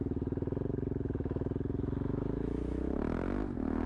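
KTM Duke's single-cylinder engine running steadily under way, heard from the rider's seat. Near the end the revs dip and climb again.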